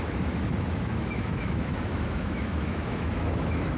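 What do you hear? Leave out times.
Wind buffeting the microphone outdoors: a loud, steady rushing rumble, with faint short high chirps now and then.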